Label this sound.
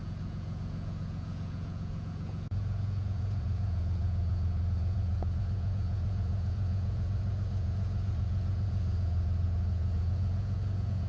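combine harvester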